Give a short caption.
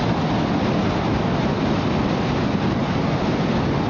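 Steady road and wind noise of a car driving at highway speed.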